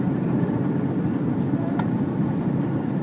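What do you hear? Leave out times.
Steady cabin noise inside an Airbus A330-300 on final approach: the engines and the air rushing past the fuselage make an even low rumble.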